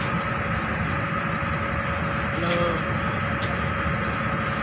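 Steady rumble of idling truck engines in a queue of vehicles, with a faint steady hum over it. A brief voice cuts in once, a little past halfway.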